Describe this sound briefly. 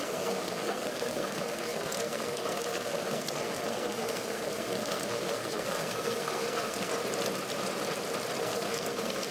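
Steady rain on a window and its wooden ledge: an even hiss with scattered sharper drop ticks, unchanging throughout.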